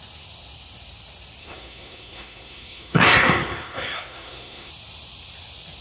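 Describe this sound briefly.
A long wooden board set down or dropped onto the roof.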